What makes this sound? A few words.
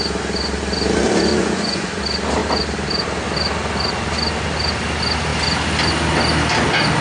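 car engine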